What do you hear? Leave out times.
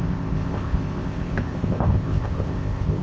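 Overland vehicle driving slowly on a gravel road: a low engine drone, tyre noise with small clicks from the gravel, and wind buffeting the microphone.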